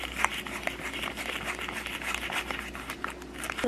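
Small plastic sachet from a Popin' Cookin' candy kit crinkling as it is squeezed and worked between the fingers, a dense run of fine crackles that thins out near the end.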